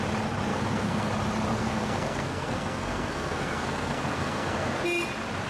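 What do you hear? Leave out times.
Road traffic heard from a moving vehicle on a wet, muddy road: motorcycle and truck engines running under a dense, steady rush of road noise.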